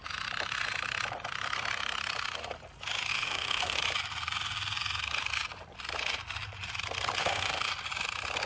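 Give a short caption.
Plastic toy trucks rolling and scraping over dirt and stones.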